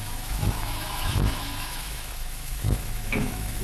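Philips-Miller optical film recorder running with its motor and suction switched on for a sapphire cutter test: a steady low hum with a few faint knocks, under the hiss and crackle of the 1942 recording.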